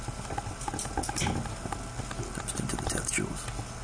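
Stylus tapping and scraping on a tablet screen while writing out a number by hand: an uneven run of small, quick clicks.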